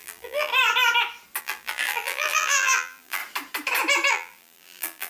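A baby laughing in four long bursts with short pauses between.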